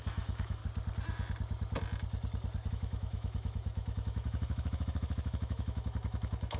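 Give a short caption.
Italika 200 cc motorcycle's single-cylinder four-stroke engine running with a rapid, even putter.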